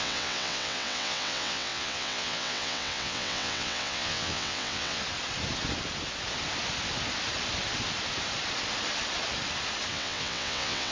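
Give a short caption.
Small waterfall tumbling over rocks into a stream: a steady rush of whitewater.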